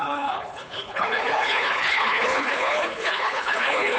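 Speech only: several voices talking over one another as chatter, briefly dropping off about a second in, then busy again.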